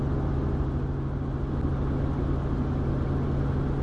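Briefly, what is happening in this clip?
Robinson R44 helicopter in cruise flight, heard from inside the cabin: a loud, steady drone of the piston engine and rotors with a constant low hum.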